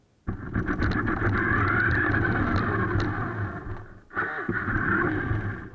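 Radio-controlled toy car's electric drive motor and gears whining as it drives over a tile floor, with clicking and rattling. It starts abruptly about half a second in, the whine rising and then falling, cuts out briefly about two-thirds of the way through, and runs again until just before the end.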